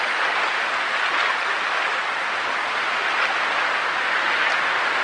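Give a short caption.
Steady hiss of open water rippling and lapping, with faint scattered ticks.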